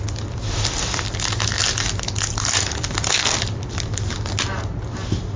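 Foil wrapper of a sports-card pack being torn open and crinkled. It comes as a run of rustling bursts from about half a second in to about four and a half seconds in, loudest in the middle.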